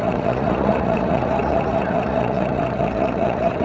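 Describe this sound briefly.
Electric bike riding along a paved trail.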